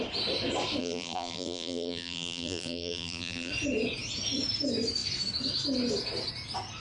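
Domestic pigeons cooing, a low call repeated every half second to a second, with a thin high chirping running above it. The cooing stops shortly before the end.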